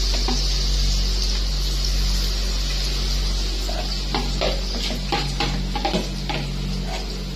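Bakwan (vegetable fritter) batter sizzling steadily in hot oil in a frying pan. Between about four and six seconds in, a spoon scrapes and taps against the batter bowl several times.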